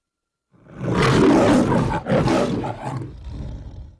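The Metro-Goldwyn-Mayer logo lion roar: a lion roaring twice, starting about a second in, the second roar fading into a weaker tail near the end.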